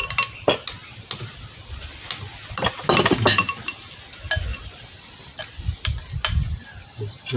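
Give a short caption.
Spoons clinking and scraping against plates and bowls while people eat, in scattered irregular clicks.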